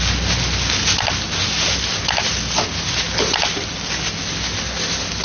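Four short, sharp clicks, the third one doubled, over faint rustling and a low steady hum.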